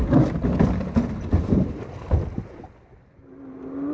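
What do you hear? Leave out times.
Electric motor and gearbox whine of a TRX-4 Defender RC rock crawler climbing over rock.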